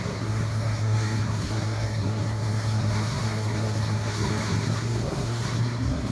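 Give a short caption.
Wind buffeting the microphone and water rushing past a boat under way, over the steady hum of a motor.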